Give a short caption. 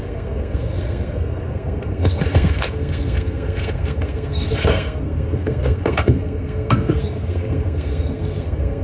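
Raw beef patties being handled and stacked on a stainless-steel counter: a few light taps, clicks and soft slaps scattered over a steady low hum.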